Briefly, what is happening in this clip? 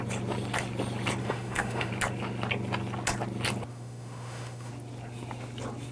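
Close-up chewing and biting of boiled white whelk meat, with many short wet mouth clicks and smacks.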